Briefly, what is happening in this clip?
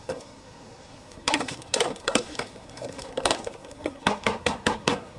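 Kitchenware clattering.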